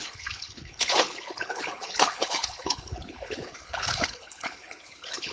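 Mountain stream running over rocks, with irregular knocks and rustles close by.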